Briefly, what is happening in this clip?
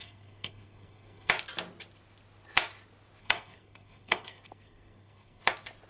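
Kitchen knife chopping hard coconut meat into small dice on a plastic cutting board.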